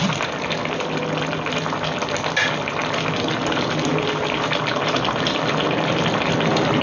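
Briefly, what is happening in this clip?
Chicken curry with sour bamboo shoots simmering and bubbling steadily in an electric wok.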